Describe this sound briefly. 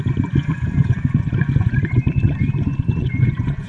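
Underwater breathing on a scuba regulator.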